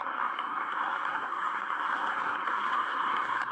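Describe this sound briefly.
Steady, loud hiss with faint scattered crackle clicks: the background noise of an old black-and-white film's worn soundtrack, with nothing else rising above it.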